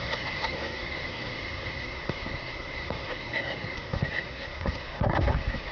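Rushing water around a river rapids raft boat, with wind on the microphone and scattered knocks and splashes as the boat moves through the channel; the loudest is a heavy thump with a splash a little past four and a half seconds in.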